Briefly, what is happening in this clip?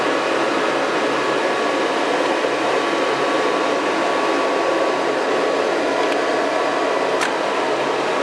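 Cooling fans of a water-cooled PC in a Compaq server case running loud.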